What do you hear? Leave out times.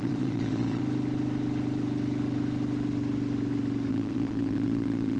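Cruiser motorcycle engine running at a steady cruise, heard from the rider's seat with wind noise.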